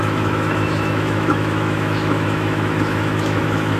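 Steady bubbling and trickling of water in a small guppy aquarium, over a low steady hum.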